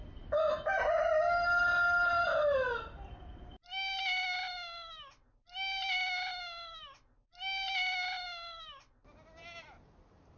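A rooster crows once: a long call that holds its pitch and drops away at the end. Then a cat gives three long meows, each falling in pitch, and near the end comes a short rising call from another animal.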